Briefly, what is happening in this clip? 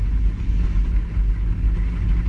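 Sport motorcycle engine running at speed, its pitch rising and falling a few times with the throttle, under heavy wind rush on the bike-mounted camera's microphone.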